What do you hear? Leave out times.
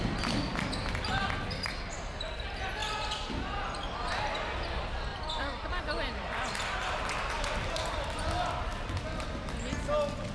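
Basketball being dribbled on a hardwood gym floor, with many thudding bounces over the steady chatter and calls of spectators in the large, echoing gym.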